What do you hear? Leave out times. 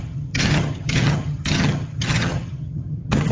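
Fireworks going off.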